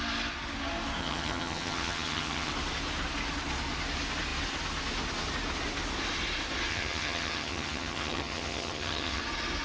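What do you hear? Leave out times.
A steam locomotive's whistle blows a long blast of several tones.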